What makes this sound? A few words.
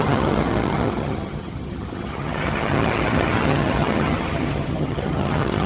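ocean waves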